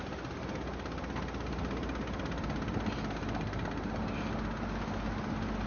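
A fishing boat's engine running steadily: a low drone under an even wash of noise, with a steady low hum joining about halfway through.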